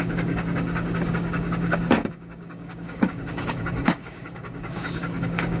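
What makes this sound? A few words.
dog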